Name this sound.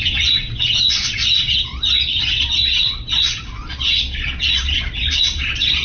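budgerigar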